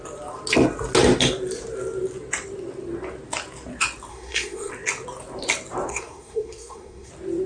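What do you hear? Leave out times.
Close-up wet chewing and lip-smacking while eating soft steamed chicken momos, heard as many short, irregular mouth clicks.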